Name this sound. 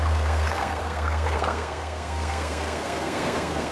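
ocean waves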